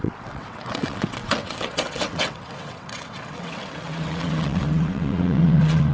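Loose landscaping stones clattering and plastic bags crinkling as rocks are handled, then a vehicle's engine drone that grows steadily louder over the last three seconds.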